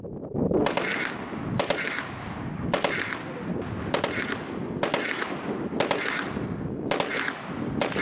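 STEN Mk II 9mm submachine gun firing about eight shots roughly a second apart, a few of them as quick pairs, each followed by a trailing echo.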